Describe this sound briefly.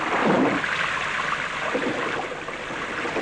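Steel sabres clashing in a duel.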